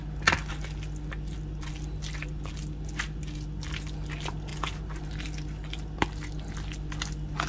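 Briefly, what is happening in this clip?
Plastic fork stirring tuna salad with mayonnaise, corn and onion in a plastic container: irregular clicks and scrapes of the fork against the container with soft wet squelching of the mix, a steady low hum underneath.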